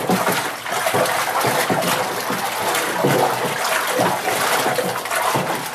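Stir stick sloshing through a 7-gallon tanning pickle of salt water, mixing in the safety acid just added: a continuous run of swirling, splashing water.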